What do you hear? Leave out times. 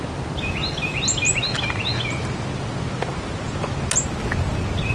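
A single suppressed rifle shot, sudden and loud.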